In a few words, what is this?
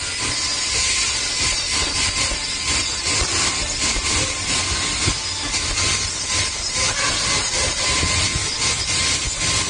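angle grinder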